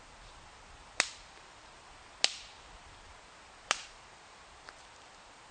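A dry stick snapped by hand: three sharp cracks about a second and a half apart, then a faint click near the end.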